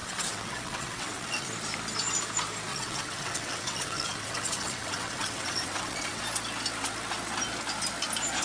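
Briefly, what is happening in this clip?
Heavy diesel engine running steadily.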